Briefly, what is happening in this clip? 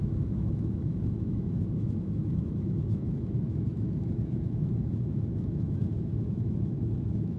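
Cabin noise of a Boeing 737 climbing out after takeoff: the jet engines at climb power and the rush of air over the airframe, heard inside the cabin as a steady, loud, low rumble.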